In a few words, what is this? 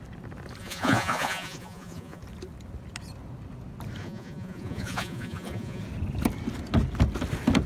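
fish splash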